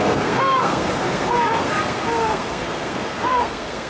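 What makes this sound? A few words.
gull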